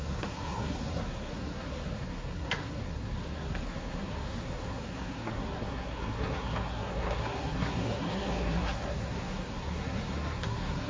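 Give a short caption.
Roadside street ambience: a steady rumble of passing traffic.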